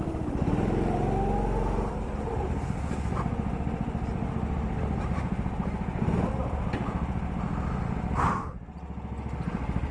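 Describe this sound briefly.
Rental go-kart's small petrol engine running under way, its pitch rising and falling as the throttle is opened and lifted through the corners, with a couple of sharp knocks along the way.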